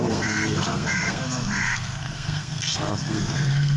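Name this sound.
bird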